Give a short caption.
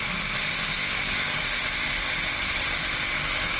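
Motorcycle engine running hard under acceleration, heard from on the bike, under a steady rush of wind over the microphone.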